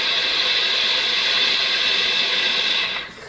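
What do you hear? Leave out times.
Kanger Subtank Mini atomizer on a Subox Mini mod fired at 30 W on a 0.5-ohm coil head with the airflow fully open.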